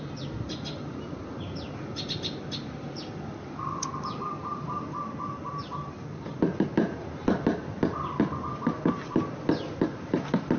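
Small birds chirping, with a fast trill of repeated notes heard twice. From about the middle onward, sharp clicks or taps come a few times a second and are the loudest sound.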